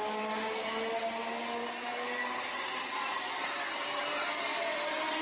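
Electric multiple unit local train passing close by at speed: a steady rushing of wheels on rail under a whine of several steady tones from its electric traction motors, which slowly slide in pitch as the motor coaches go by.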